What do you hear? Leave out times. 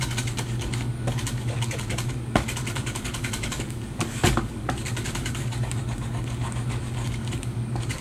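Eraser rubbing on a painted canvas to remove graphite pencil lines: fast, light scratchy back-and-forth strokes.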